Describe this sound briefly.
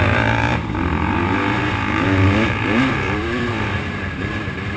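Off-road vehicle engine running through a trail ride, its pitch rising and falling in quick waves as the throttle is opened and closed.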